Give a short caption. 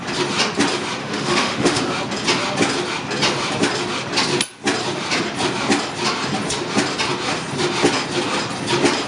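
Antique stationary gas engines running: a steady, fast clatter of knocks and clicks over a pulsing hum. The nearest is a small propane-fed vertical engine with twin flywheels.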